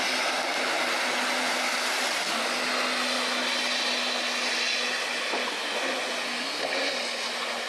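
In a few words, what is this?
jet ski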